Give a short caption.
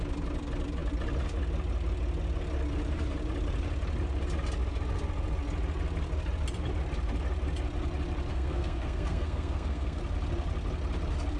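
UTB 445 tractor's diesel engine running at a loud, steady idle, freshly started, heard from inside the cab.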